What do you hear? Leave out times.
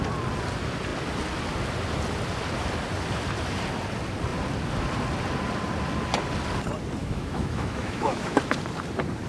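Steady rush of wind and sea water around a racing sailboat under way, with wind buffeting the microphone.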